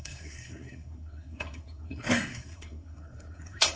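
Small metallic clicks of a safety pin being pushed into the plastic bracket cover of a Jotron EPIRB, with one sharp click near the end as the pin seats. A steady, evenly pulsing low hum runs underneath.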